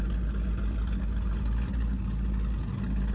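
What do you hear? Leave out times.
Offshore go-fast powerboat's engines running at low speed past the dock, a loud, steady deep drone.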